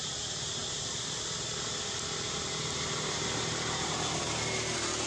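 Motor vehicle engine and road noise, steady at first and growing louder over the last two or three seconds as the vehicle approaches.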